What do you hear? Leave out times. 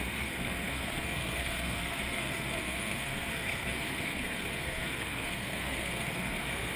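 Steady, unbroken rushing roar of water from Niagara Falls and the churning water around the tour boat.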